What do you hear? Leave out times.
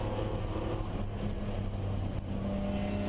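BMW race car's engine heard from inside the stripped cabin under hard driving.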